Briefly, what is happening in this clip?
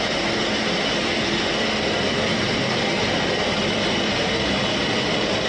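Single gas burner fitted directly on top of a small LPG cylinder, its flame burning with a steady, loud rushing hiss; it is the kind of burner that makes a lot of noise.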